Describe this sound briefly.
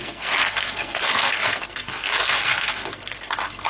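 Baking paper rustling and crinkling in bursts, with light clinks of a fluted metal tart tin, as a baked apple tart is unmolded.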